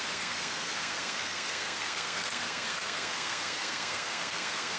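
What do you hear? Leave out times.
Rain shower falling steadily, with many sharp drop ticks scattered through it.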